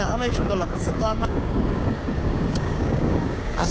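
Steady rush of wind and road noise on a rider's camera microphone while riding a Suzuki Gixxer SF single-cylinder motorcycle, with the bike's engine running underneath.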